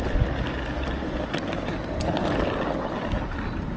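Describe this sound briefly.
Wind buffeting the camera's microphone and tyre rumble from a bicycle rolling over city pavement, with a few light clicks and rattles.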